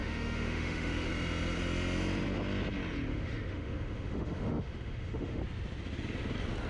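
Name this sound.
motorcycle engine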